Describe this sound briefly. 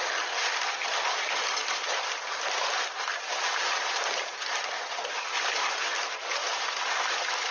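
Dense, steady crackling and clicking built from a recording of thawing pond ice sheets cracking and breaking, reworked by computer into a continuous texture with no low end. Now and then a sharper click stands out.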